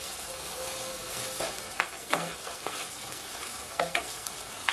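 Chopped onion, ground crayfish and blended okra sizzling in hot palm oil in a nonstick pot, stirred with a spatula that taps against the pot a few times.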